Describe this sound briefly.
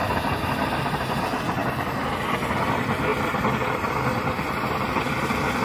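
Steady, loud rushing noise while water is drained out of a household gas line at the meter; the water had collected in the pipe and blocked the gas supply.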